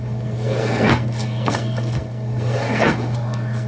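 Quick strokes of a pen drawing lines on paper, three or four short scratches, over a steady low electrical hum.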